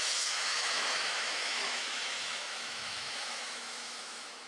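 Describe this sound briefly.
Class 01 express steam locomotive blowing off steam in two long, loud hisses.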